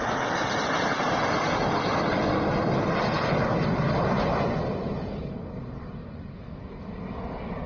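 Northrop F-5E Tiger II jets flying past: a loud rushing roar with a faint whine in it, fading away over the last few seconds as the highest sounds drop off first.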